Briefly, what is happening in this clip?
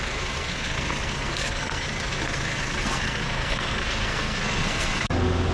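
Škoda 15Tr articulated trolleybus driving up toward the camera.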